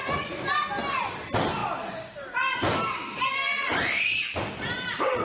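Children in the crowd shouting and cheering in high voices, several calls that rise and fall. A few sharp thumps of impacts on the wrestling ring's mat.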